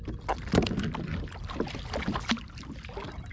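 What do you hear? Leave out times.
Water lapping at a plastic sit-on-top kayak hull, with many light, irregular knocks and taps on the hull as the paddler moves about in the boat.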